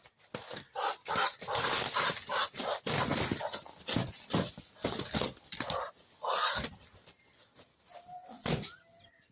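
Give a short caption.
A Muscovy drake and a rooster fighting.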